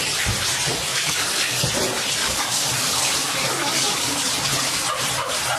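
Water running from a bathtub tap into the tub, a steady hiss that stops near the end.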